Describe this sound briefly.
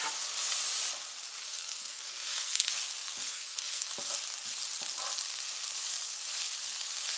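Vegetable peeler scraping along a carrot in short strokes.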